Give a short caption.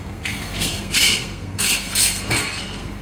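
Kitchen handling sounds: several brief clatters and rustles of steel dishes and utensils, over a steady low hum.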